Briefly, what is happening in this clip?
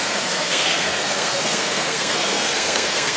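Small waterfall cascading over mossy rock into a shallow rocky pool: a steady, even rush of falling and splashing water.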